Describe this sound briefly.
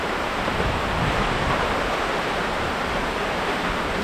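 Heavy rain falling steadily, an even, dense hiss.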